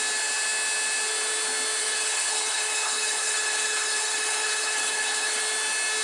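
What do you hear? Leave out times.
A DIY CNC router's spindle motor running at a steady speed while its engraving bit cuts grooves into a sheet of board. It makes an even, high whine made of several held tones over a constant hiss of cutting.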